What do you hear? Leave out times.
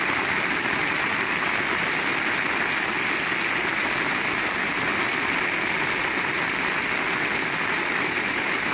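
Heavy rain falling, a steady dense hiss that neither builds nor fades.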